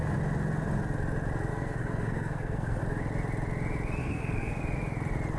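Motorcycle engine running steadily while riding at speed, with a constant rush of road and wind noise.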